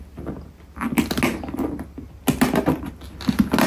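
Handling a structured croc-embossed handbag as its flap is lifted open: rustling with a few clusters of small clicks and knocks.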